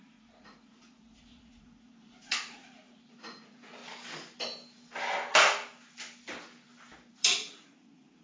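Several sharp clicks and knocks from handling gear, the loudest about halfway through: a switched power strip is worked and a phone on a small tripod is set down on a metal amplifier's top. A faint steady hum runs underneath.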